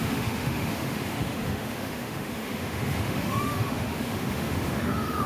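Sea waves washing onto a beach in a steady rushing surf, with wind buffeting the microphone.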